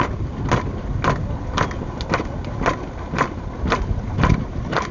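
A roadside crowd clapping together in a steady rhythm, a little under two claps a second, over the low running of cars rolling slowly past.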